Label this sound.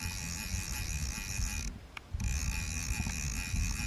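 fishing reel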